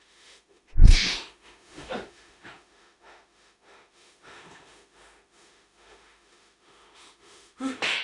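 A man's sudden, loud, breathy vocal outbursts: a very loud one about half a second in, a smaller one a second later, and another near the end.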